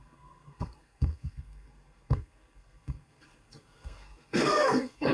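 A person clearing their throat in two loud bursts about two-thirds of the way through, after a few short, sharp clicks.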